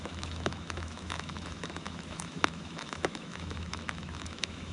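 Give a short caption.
Scattered raindrops ticking on the packraft and the lake.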